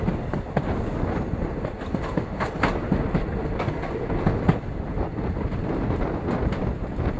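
Passenger express train running along the track, heard from on board: a steady rumble of wheels on rail with irregular sharp clicks of the wheels over rail joints.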